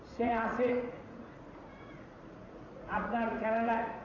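A man's voice speaking into a microphone in two short phrases, with a pause of about two seconds between them.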